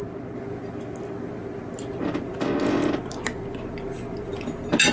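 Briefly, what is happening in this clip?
A metal spoon clinking against a soup bowl.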